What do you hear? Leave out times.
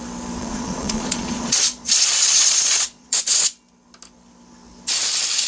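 Grease gun hissing in several loud bursts while grease is pumped out of its hose, with a faint steady hum between bursts.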